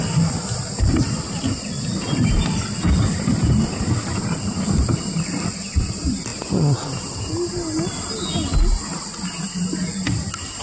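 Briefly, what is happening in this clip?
Steady, high-pitched drone of insects in the forest.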